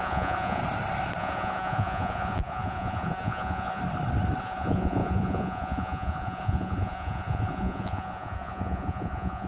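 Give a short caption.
Deutz-Fahr tractor's diesel engine running steadily under load while pulling a tine cultivator through dry field soil, a constant engine hum with a high steady whine.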